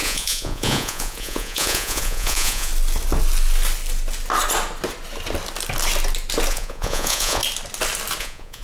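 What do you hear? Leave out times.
Plastic shrink wrap torn off a Panini Prizm trading-card box and crinkled, with the cardboard box handled and its lid opened.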